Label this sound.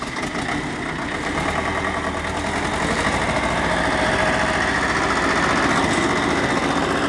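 tractor engine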